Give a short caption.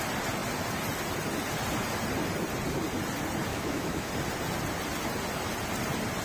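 Heavy rain pouring down in strong wind: a loud, steady, dense hiss with no breaks.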